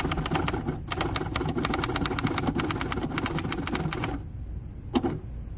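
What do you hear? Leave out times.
1964 Hermes Ambassador manual typewriter being typed on: fast runs of keystrokes, the typebars striking the platen, broken by short pauses.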